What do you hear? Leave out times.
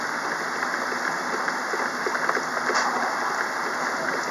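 Steady rain falling in a thunderstorm: an even hiss with many small ticks of drops through it.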